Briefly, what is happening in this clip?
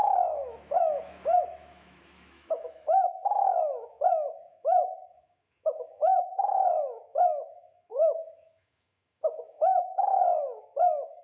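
Spotted dove (tekukur) cooing.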